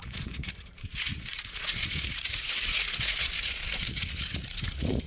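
Wind buffeting the microphone in uneven gusts, strongest about five seconds in, over the hiss of small waves washing against shoreline rocks.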